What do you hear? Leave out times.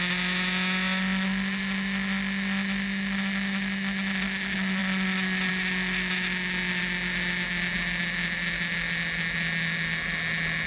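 Motorcycle engine heard from the rider's own bike while riding.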